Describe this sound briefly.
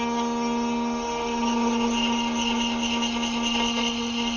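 Foredom flex-shaft rotary tool running with a small cutter, grinding a relief pocket into the inside of a knife handle scale for the liner lock bar.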